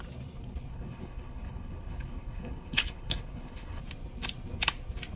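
A few sharp clicks and clinks of kitchen utensils being handled, the loudest about halfway through, over a low steady hum.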